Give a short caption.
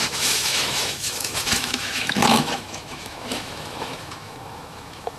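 Gloved hands mixing loose potting soil and perlite on a concrete floor: an uneven scraping and rustling.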